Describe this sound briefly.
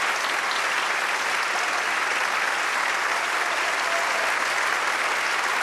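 Large concert-hall audience applauding.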